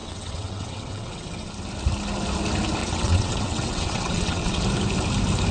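Water trickling over the stones of a rocky stream channel, a steady hiss, with gusts of wind rumbling on the microphone.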